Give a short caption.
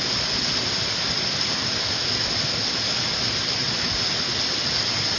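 Small rocky forest brook babbling steadily, water rushing and splashing over stones and little cascades.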